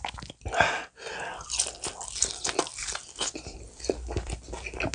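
Close-miked biting into and chewing crispy, sauce-coated bone-in fried chicken: a loud crunching bite about a second in, then steady crackly, wet chewing.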